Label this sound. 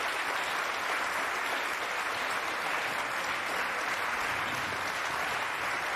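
applause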